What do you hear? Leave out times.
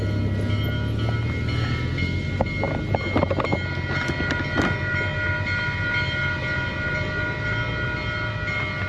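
Union Pacific Big Boy 4014 steam locomotive's bell ringing over and over as the engine approaches, with crowd chatter beneath.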